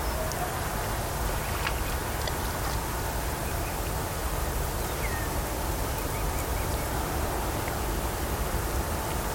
at the river Warta. Noise of the city and gun shots from military practice area a few kilometers away (roland r-07)
Śrem, Poland, September 2018